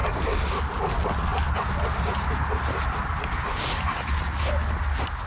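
German shepherd whining and giving short soft yips, over a steady low rumble.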